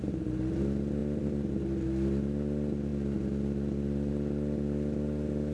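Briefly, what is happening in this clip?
Toyota 4A-GE 16-valve 1600cc four-cylinder race engine idling.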